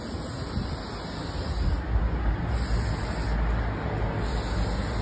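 Aerosol spray-paint can hissing in three bursts, a long one, a short one, then another long one, as black paint goes onto a wall. A steady low rumble runs underneath.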